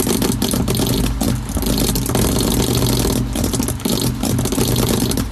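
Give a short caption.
Typing on a computer keyboard: a fast, continuous run of keystrokes.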